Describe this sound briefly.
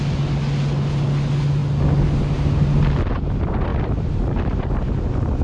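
Boat engine running at speed across open sea, a steady drone with heavy wind buffeting the microphone and water rushing past the hull.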